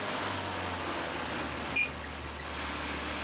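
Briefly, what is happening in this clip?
Cabin sound of a BMW 330d race car's turbodiesel engine pulling hard through the gears at racing speed: the engine note rises and drops back at each gear change, over steady wind and road noise.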